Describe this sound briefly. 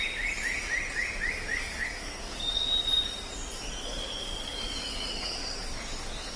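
Several wild birds singing and calling.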